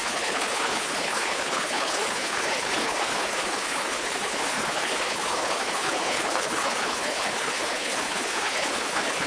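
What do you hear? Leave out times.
Shallow river water flowing steadily over a stony bed: an even, unbroken hiss of moving water with no pauses or separate splashes.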